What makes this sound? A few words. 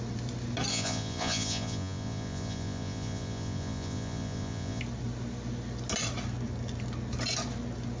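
tongs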